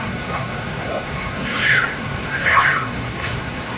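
Steady low hum inside a tram, with two short harsh calls about a second apart.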